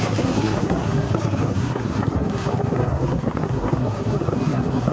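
Steady wind rumble on the microphone of a motorcycle riding along, with the bike's engine and road noise underneath.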